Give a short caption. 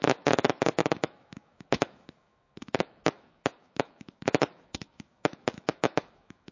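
Several firework cakes firing at once.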